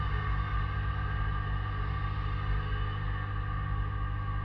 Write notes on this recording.
Dual contact microphone recording of pedestrian bridge metal railing. Steady droning hum and resonating noises of cars passing below the bridge.